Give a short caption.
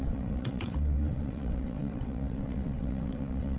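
Steel tweezers clicking and tapping faintly a few times against the parts of an opened iPhone XR, over a steady low hum.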